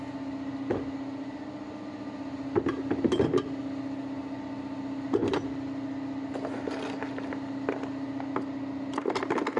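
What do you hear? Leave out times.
A machine hums steadily at one pitch while metal alternator parts clink and knock against each other and a metal tray.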